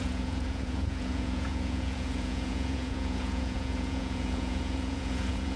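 A trailer-sailer yacht's engine running steadily at a constant speed, motoring the boat along, with a steady hiss of wind and water around it.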